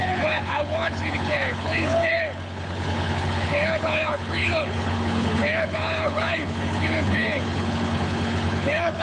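A steady low hum of an idling motor runs throughout, under short, high-pitched calls and laughter from several voices.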